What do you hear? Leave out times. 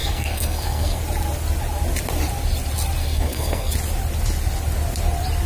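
Outdoor farm-field ambience with a low rumble and birds calling.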